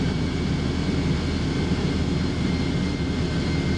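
Steady jet aircraft noise with a faint, steady high-pitched whine running through it.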